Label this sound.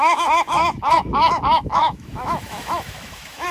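gull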